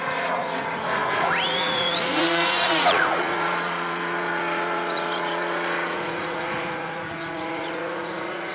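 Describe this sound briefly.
Radio-controlled model Spitfire flying overhead, its engine and propeller running steadily with the pitch drifting up and down as it turns and passes.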